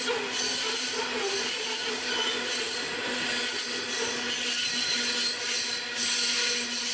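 Coal hopper wagons of a long freight train rolling past: a steady rush of steel wheels on rail, with a constant low hum running through it.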